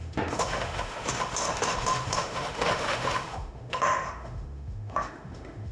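Wire whisk beating dressing in a stainless steel bowl: a fast metallic rattle with a ringing tone for about three seconds. It is followed by a sharp clink of metal on the bowl about four seconds in and a lighter knock a second later.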